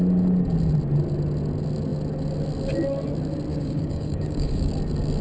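Porsche 718 4.0-litre flat-six engine droning steadily at cruise, heard from inside the cabin over road noise. Its note steps down about half a second in, then holds steady.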